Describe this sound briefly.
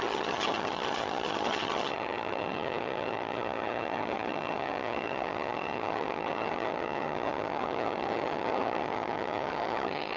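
Steady noise of RC construction models and a crowded exhibition hall, with a hiss like trickling gravel.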